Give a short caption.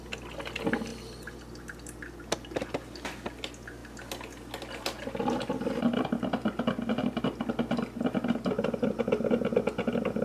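Mr. Coffee Jr. drip coffee maker brewing: water gurgling and sputtering through the machine with scattered crackling pops.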